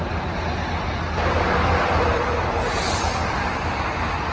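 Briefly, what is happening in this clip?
Coaster commuter train equipment running in a rail yard.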